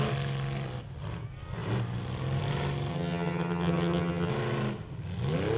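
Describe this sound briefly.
Engines of several demolition derby cars revving up and down again and again over a steady low engine drone.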